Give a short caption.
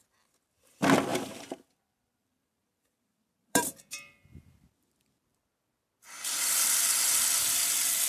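Kitchen tap running into a stainless steel sink onto a pile of yellow bush beans.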